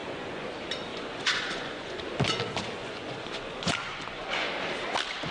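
Badminton rackets striking a shuttlecock in a rally: four sharp hits about a second to a second and a half apart, over a steady low arena background.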